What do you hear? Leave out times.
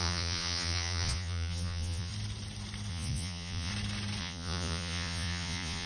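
Mains water spraying out of an open water service pipe under full pressure, a steady hiss.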